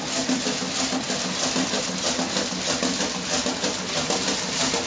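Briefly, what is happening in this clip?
Fairbanks Morse Model 3214E two-stroke diesel engine, rated 300 rpm, running steadily as it drives its generator. A steady hum sits under an even, rapid knocking beat.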